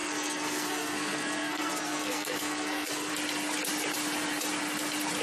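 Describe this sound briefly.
Automatic cable tie tying machine with its vibratory bowl feeder running.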